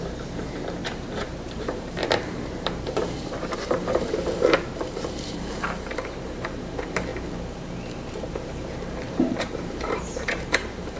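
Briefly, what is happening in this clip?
Scattered small clicks and rubbing as fingers handle a headlight bezel ring and lens, threading small metal acorn nuts onto its screws by hand, over a faint steady hum.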